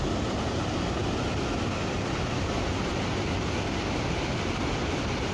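Whitewater of a small mountain creek rushing over rocks, a steady loud rush of water.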